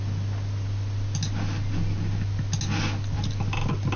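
Computer mouse clicks, two quick pairs about a second and a half apart, over a low steady electrical hum.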